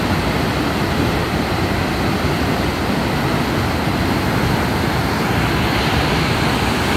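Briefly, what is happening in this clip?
Senga Falls, a large waterfall plunging into a rocky pool, rushing steadily as a dense, even roar of falling and churning water.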